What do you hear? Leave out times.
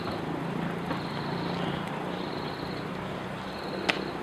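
Outdoor dusk ambience.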